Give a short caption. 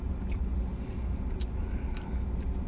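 A man chewing a mouthful of a crispy-coated fried chicken and Whopper burger, with scattered brief crunches and mouth clicks, over a steady low rumble in the car's cabin.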